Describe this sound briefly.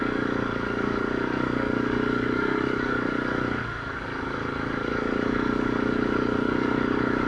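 Side-by-side UTV engine running while driving a dirt trail.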